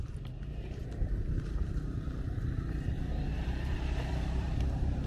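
ATV (quad bike) engine running steadily while riding, a constant low rumble.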